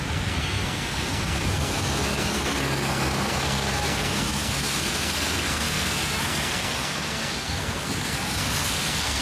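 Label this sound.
road traffic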